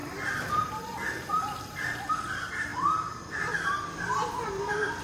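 A group of monkeys calling: many short, high calls that rise and fall, overlapping and following one another without a break.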